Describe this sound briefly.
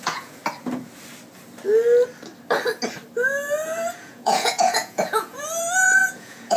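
A young girl's whooping-cough spell from pertussis: runs of short, rapid coughs, each broken off by a pitched, rising gasp for breath, several times over.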